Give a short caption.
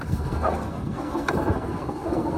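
Electric dirt bike riding up a dirt trail and picking up speed: tyres running over dirt and gravel, with many short clicks and knocks from the chassis over the bumps, over a low rumble.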